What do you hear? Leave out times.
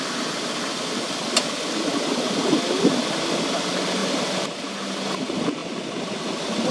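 A low, steady engine hum over a steady background noise.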